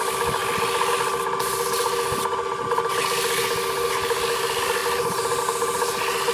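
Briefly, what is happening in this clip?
Wood lathe motor running with a steady hum while hand-held sandpaper rubs against the spinning wooden candy box, a dry sanding hiss that drops out briefly several times as the paper is lifted and pressed again.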